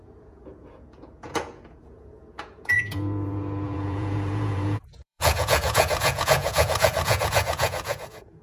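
Microwave oven keypad clicks, then a short start beep and the oven running with a steady low hum for about two seconds. After a brief break, a louder rhythmic scratching noise, several strokes a second, takes over for about three seconds.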